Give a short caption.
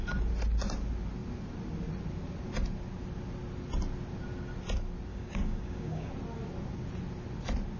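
Computer keyboard keys clicking as code is typed, in irregular single taps and short runs, over a faint steady hum.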